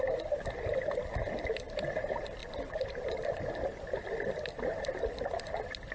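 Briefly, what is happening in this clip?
Water sloshing and gurgling around a camera held underwater while snorkeling, a muffled wavering wash with many small scattered clicks.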